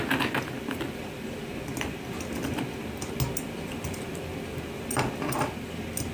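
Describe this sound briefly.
Grey squirrel rummaging in a glass jar of nuts in their shells: the nuts click and clatter against each other and the glass.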